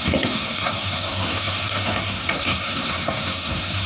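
Chopped shallot sizzling gently in melted butter in a stainless steel saucepan, stirred with a wooden spoon that scrapes and knocks lightly against the pan now and then. The shallot is being softened until just barely golden.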